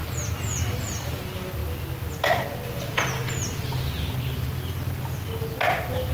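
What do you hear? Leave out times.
Bonsai pruning scissors snipping twigs.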